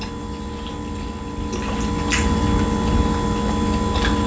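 Close-up chewing of a mouthful of baked macaroni and cheese, with wet, squishy mouth sounds and soft clicks and one sharper click about halfway through. A faint steady hum runs underneath.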